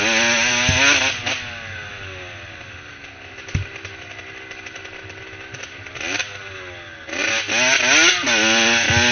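Dirt bike engine revving up and easing off on a rough trail: hard bursts of throttle near the start and again in the last two seconds, lower engine speed in between, with a few sharp knocks from bumps.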